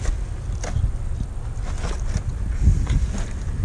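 Wind buffeting the microphone, an uneven low rumble, with a few faint ticks scattered through it.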